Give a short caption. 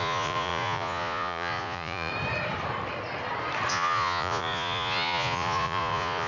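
Indoor volleyball rally in a large, echoing hall: the ball being struck and bouncing, sneakers squeaking on the court, and players and spectators calling out.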